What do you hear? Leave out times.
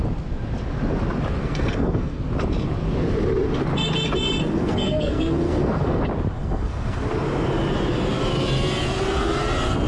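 Wind buffeting the microphone with road noise while riding a Razor RSF electric bike.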